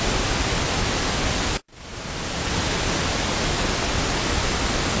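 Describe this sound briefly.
Steady hiss of a recording's background noise with no speech.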